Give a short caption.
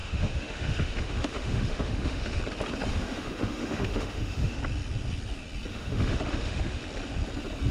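Mountain bike riding down a dirt trail: tyres rumbling and crunching over the ground, with frequent clicks and rattles from the bike.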